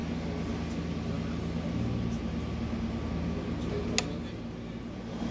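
A steady low machine hum made of several even tones, with one sharp click about four seconds in as a fibre holder clamp on a fusion splicer is snapped shut.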